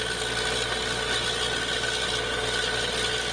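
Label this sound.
drilling rig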